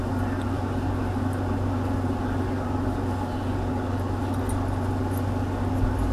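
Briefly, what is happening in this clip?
A steady low mechanical hum.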